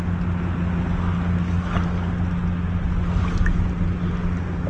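Light water splashing and dripping beside a kayak hull as a fish is released by hand, over a steady low rumble of wind on the microphone.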